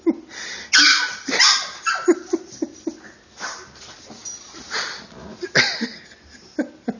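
A pug whining and yipping in a string of short, repeated cries, with a few louder barks among them: a jealous dog wanting attention.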